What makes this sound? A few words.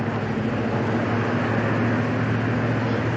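fire truck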